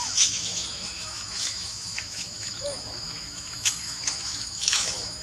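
Steady high-pitched drone of insects in the forest, with faint scattered ticks and a couple of short soft chirps.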